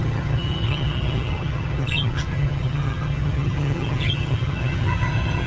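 A low, steady rumble of background traffic, with short budgie chirps about one and a half and three and a half seconds in. Near the end comes a held, horn-like tone.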